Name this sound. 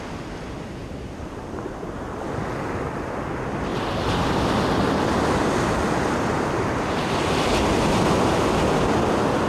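ocean waves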